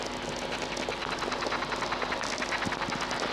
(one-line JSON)
{"title": "I.S.T/VLF and sw radio shooting star night in Fiac", "date": "2009-08-12 22:00:00", "description": "field recording of Very low frequency mix with sw radio during the perseides night, the night of shooting star.", "latitude": "43.70", "longitude": "1.89", "altitude": "210", "timezone": "Europe/Paris"}